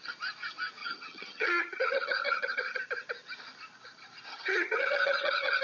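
Someone laughing hysterically in a high, honking cackle: long runs of rapid pulsed laughs, with two loud fits breaking out about one and a half seconds in and again near five seconds.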